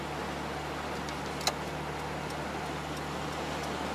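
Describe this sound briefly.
GAZelle light van driving at road speed, heard from inside the cab: steady engine hum and tyre and road noise.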